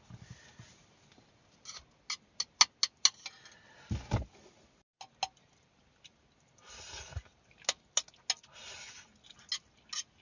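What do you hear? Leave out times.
Metal pan, utensil and stainless steel mug clinking and tapping as they are handled, in scattered sharp knocks with several quick runs of clicks.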